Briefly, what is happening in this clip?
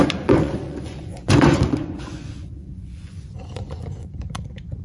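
A sneaker box being handled and opened: irregular bursts of paper crinkling and rustling, broken by several sharp cardboard knocks and thunks, with short pauses between.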